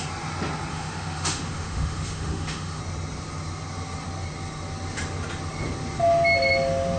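Toyama Chiho Railway 14760-series electric train running, heard from on board: a steady low hum of the running gear with a few sharp clicks over the rails. Near the end it gets louder and a steady whine of a few tones comes in.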